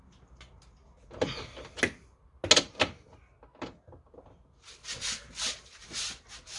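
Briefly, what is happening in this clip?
Hand ratchet wrench clicking in short runs as bolts are turned, with a few sharp knocks of the tool.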